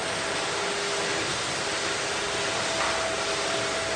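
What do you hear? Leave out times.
Meyn automatic poultry evisceration line running: a steady rushing noise of machinery and water spray, with a faint tone that comes and goes and a few scattered clicks.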